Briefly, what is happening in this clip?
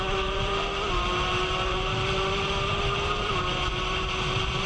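Racing motorcycle engine heard from onboard at high revs, with wind rushing over the microphone.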